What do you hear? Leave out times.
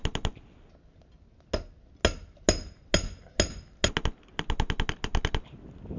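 Small hammer beating hot steel rebar on a sledgehammer head used as an anvil, flattening it into a blade.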